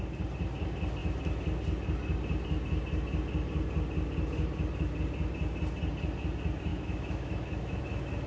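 Mini dump truck's engine idling steadily, with a steady high tone pulsing evenly over the low rumble.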